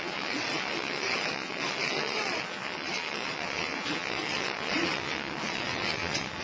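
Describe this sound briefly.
Hail and heavy rain pelting concrete pavement in a dense, steady hiss.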